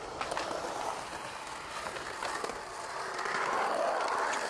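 Skateboard on concrete: wheels rolling and several sharp clacks of the board hitting the ground, with a louder rush of rolling noise about three and a half seconds in.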